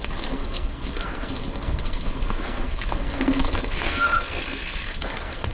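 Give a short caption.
Bicycle ridden over a rough forest track: irregular knocks and rattles as the wheels hit bumps, over a steady low rumble of tyres and wind on the microphone.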